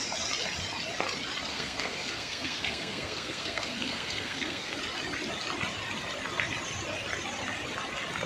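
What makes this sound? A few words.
water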